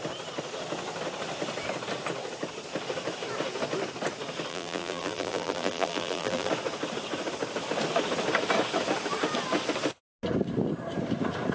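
1927 Fowler DNA Class steam tractor on the move: steam hissing over a dense mechanical clatter from the running engine. The sound drops out for a moment near the end, then a second steam traction engine carries on with the same kind of hiss and rattle.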